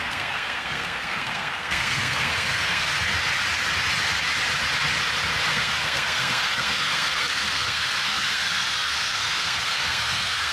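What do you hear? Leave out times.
HO scale model trains rolling along sectional track: a steady rushing hiss of small metal wheels running on the rails.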